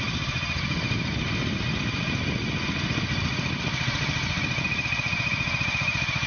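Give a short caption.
BCS 660 hydrostatic two-wheel tractor's engine running steadily under light load as the machine pushes a buck rake through cut grass, with a constant high whine over the engine note.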